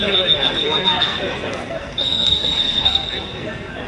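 Spectators' voices and shouting, with two long, steady, high-pitched whistle blasts of about a second each, one near the start and one about two seconds in.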